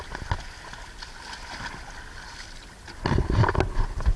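Knocks and thumps on a small wooden dory as someone climbs aboard, a dense run of them starting about three seconds in with one sharp knock the loudest. Before that, a single sharp click.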